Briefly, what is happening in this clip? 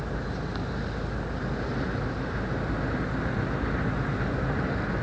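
Steady low rumble inside a car's cabin: the car's engine running while strong wind of a dust storm blows against the car.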